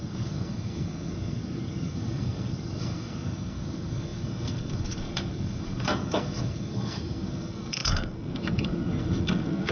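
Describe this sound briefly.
Steady low rumble of background machinery or room noise.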